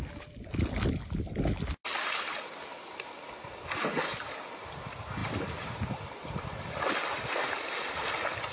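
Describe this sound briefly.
Low wind rumble on the microphone.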